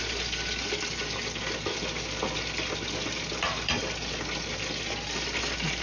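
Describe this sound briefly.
Beaten eggs with onions and peppers frying in a skillet: a steady, fine sizzle.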